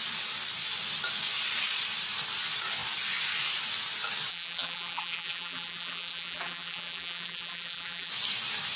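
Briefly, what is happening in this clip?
Bottle gourd strips sizzling steadily in a frying pan, with a few sharp clicks scattered through the sizzle.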